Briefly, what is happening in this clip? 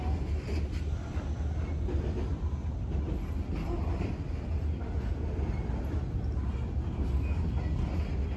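Open-top hopper cars of a freight rock train rolling past close by: a steady low rumble, with the wheels knocking and clacking over the rail joints.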